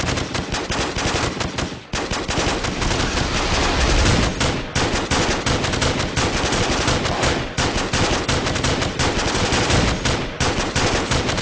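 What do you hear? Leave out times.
Sustained automatic gunfire.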